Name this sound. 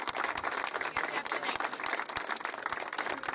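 applause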